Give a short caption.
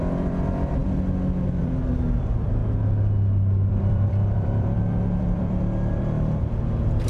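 Porsche 911 SC race car's air-cooled flat-six engine running under load, heard from inside the cabin.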